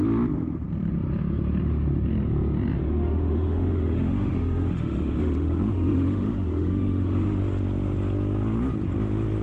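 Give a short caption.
Off-road dirt bike engine running hard and revving up and down as it races over rough ground, with rattling and clatter.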